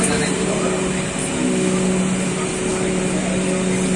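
Steady low hum inside a Dhaka Metro Rail car standing at a station stop, with faint passenger voices.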